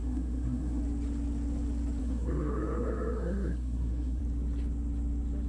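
Steady low drone of a sportfishing boat's engine. About two and a half seconds in, a man's voice gives one drawn-out, low, moo-like call lasting about a second.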